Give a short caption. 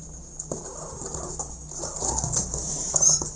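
Kitten paws and claws scratching and pattering on cardboard as the kitten scrambles about in a box: a run of irregular light clicks and scrapes.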